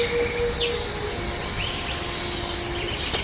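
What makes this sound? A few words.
jungle ambience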